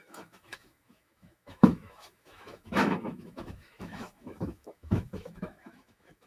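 Sneakered feet shuffling, scuffing and stomping on a carpeted floor in quick, irregular steps during a side-to-side footwork drill, with panting. A sharp thump about one and a half seconds in is the loudest sound.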